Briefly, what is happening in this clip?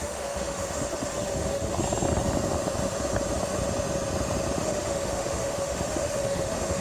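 Hair dryer switched on and running steadily: an even rush of blown air with a steady motor hum, starting suddenly.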